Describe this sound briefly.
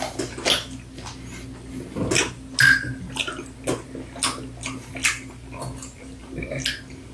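A metal spoon clinking and scraping on a ceramic plate during eating, with short clicks scattered throughout.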